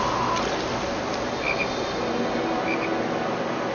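Anime soundtrack with a frog croaking, short double croaks about every second and a half over a steady background hiss.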